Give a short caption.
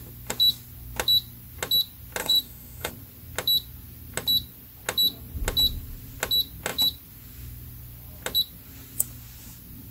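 Electric pressure rice cooker's control-panel buttons pressed over and over as the cooking time is set.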